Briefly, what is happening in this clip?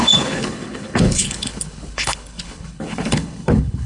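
Wooden interior and closet doors being opened and shut by hand: irregular knocks and thuds, with sliding and rubbing sounds in between.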